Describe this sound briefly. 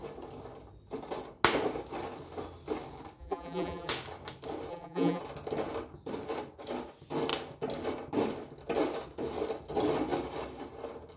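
Broken slate pencil pieces clicking and clattering against one another and a wire-mesh strainer as they are stirred with a spoon while dry-roasting over a gas burner. The clatter comes in quick irregular runs.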